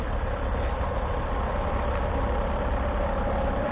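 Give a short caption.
1942 Fordson Model N's 4.4-litre four-cylinder petrol/TVO engine running steadily under load, pulling a two-furrow trailed plough through the soil.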